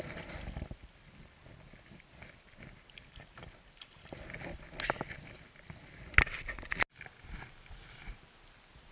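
Water splashing and sloshing as a trout thrashes in a landing net at the water's edge, in irregular splashes, the loudest about six seconds in and then cut off abruptly.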